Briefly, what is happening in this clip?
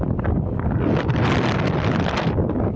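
Strong wind buffeting the phone's microphone: a loud, continuous low rumble.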